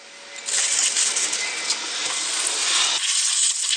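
Aerosol can of brake parts cleaner spraying in a long hiss, swelling about half a second in and cutting off near the end. It is blasting spilled brake fluid off the rear brake bleeder until dry.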